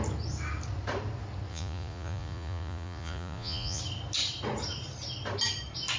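Mukbang eating sounds: a man chewing and slurping soup from a spoon, with a few sharp short smacks or clicks, the loudest about four and a half and nearly five and a half seconds in. Quick runs of repeated high chirps come and go in the background over a steady low hum.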